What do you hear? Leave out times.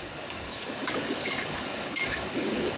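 Chickens clucking, with short falling chirps and scattered sharp clicks and knocks, over a steady high-pitched insect drone.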